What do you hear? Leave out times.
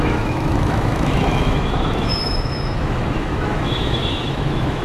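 Dense city road traffic heard from within it: a steady low rumble of engines and road noise, with several short horn toots scattered through.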